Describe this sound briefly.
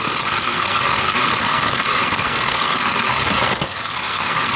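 Toy remote-control car running.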